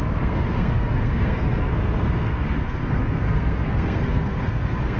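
Steady road and engine rumble inside a moving van's cabin while it is driven at road speed.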